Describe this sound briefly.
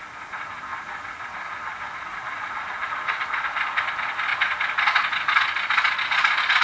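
Sound-decoder recording of an ALCO 251 turbocharged diesel prime mover starting up, played through a model locomotive's small speaker: a rapid rattling engine beat that grows steadily louder as the engine catches and comes up to speed. The small speaker leaves it thin, with little bass.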